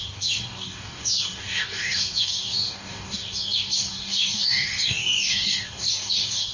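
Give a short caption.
Common starlings singing: a fast, unbroken stream of clicks, chirps and rattling chatter, with a few looping whistled glides mixed in.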